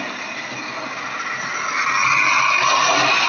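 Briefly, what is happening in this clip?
Tri-ang Hornby Flying Scotsman OO-gauge model locomotive running on the track, its electric motor whirring and wheels clattering over the rails.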